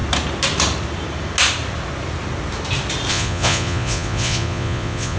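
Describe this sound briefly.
A three-pin mains plug being handled and pushed into a wall socket, giving a string of sharp clicks and knocks.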